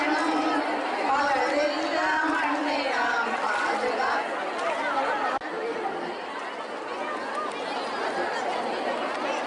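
A large crowd of women's voices chattering and calling out all at once. A little over halfway in the sound changes abruptly to a more even crowd hubbub.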